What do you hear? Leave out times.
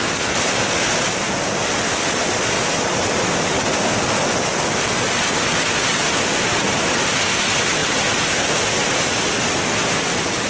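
Steady rushing of freefall wind blowing over a skydiver's camera microphone.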